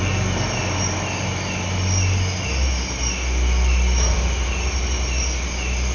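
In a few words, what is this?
insects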